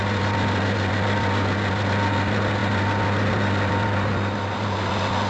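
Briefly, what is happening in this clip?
Metal lathe running, its tool cutting a small cast iron casting held in the three-jaw chuck: a steady motor and gear hum with a constant hiss of cutting.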